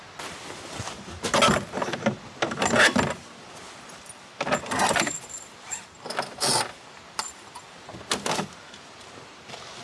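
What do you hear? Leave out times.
A string of separate clicks, clunks and rustles from gear being handled. First comes the latch and lid of a Land Rover Defender's side-mounted gear case.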